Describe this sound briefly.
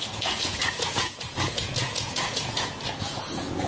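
English bulldog playing with a rubber hamburger toy: the dog's own sounds mixed with many short knocks and clicks from the toy and its paws on the floor mats.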